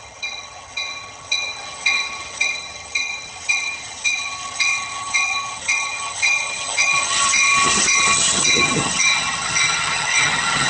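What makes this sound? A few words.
train bell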